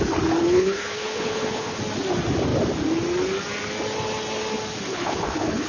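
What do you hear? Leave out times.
440 two-stroke engine on a homemade golf cart running steadily.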